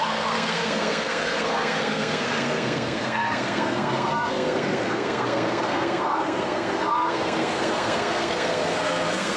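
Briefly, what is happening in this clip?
Several dirt-track race cars, stock cars and modifieds, racing past together, their engines rising and falling in pitch as they rev through the turns.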